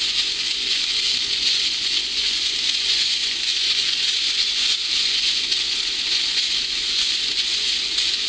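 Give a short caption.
Sliced bitter gourd sizzling steadily as it fries in hot olive oil in a stainless steel frying pan, while a wooden spatula stirs it.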